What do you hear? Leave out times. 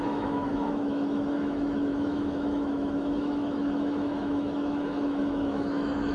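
Ecovacs Deebot O950 robot vacuum cleaning a rug with carpet boost (raised suction) on.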